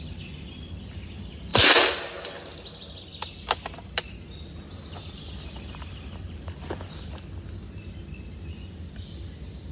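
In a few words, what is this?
air rifle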